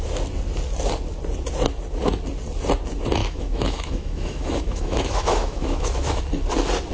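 Close-up chewing of a mouthful of shaved ice: a dense, irregular run of crisp crunches and crackles.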